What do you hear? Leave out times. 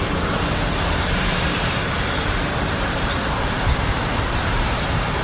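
Twin-engine jet airliner taking off at full thrust.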